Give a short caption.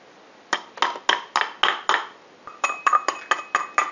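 A microwaved bath bomb knocked again and again against the rim of a glass beaker set in a glass bowl.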